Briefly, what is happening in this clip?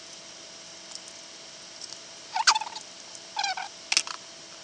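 Plastic electrical connectors on the diesel injectors being pried and unclipped with a screwdriver.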